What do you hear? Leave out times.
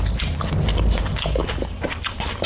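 A person chewing and crunching mouthfuls of cooked leafy greens, raw shredded cabbage and rice eaten by hand, with many sharp, irregular crunches.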